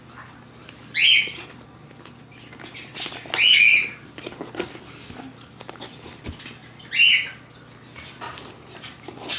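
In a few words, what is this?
bird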